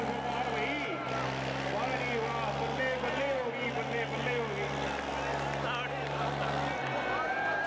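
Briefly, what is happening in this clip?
Diesel engines of two tractors, a Deutz-Fahr and a New Holland, running hard under load in a tractor tug-of-war.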